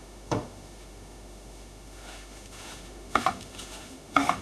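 A spatula stirring and scraping roasted grated coconut, shallots and dried red chillies in a pan over a faint sizzle. There is a sharp click about half a second in, then scraping strokes from about three seconds in.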